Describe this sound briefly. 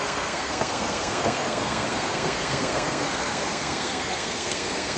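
Flash-flood water flowing down a street, a steady rushing noise.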